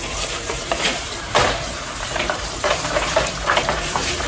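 Cooked instant noodles being stirred in a plastic bowl with a utensil, giving light scraping and scattered clicks, with one sharper knock about one and a half seconds in.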